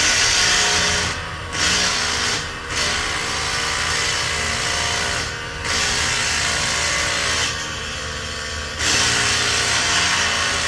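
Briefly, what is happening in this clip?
Hammer drill boring anchor holes into concrete for a railing post's base plate.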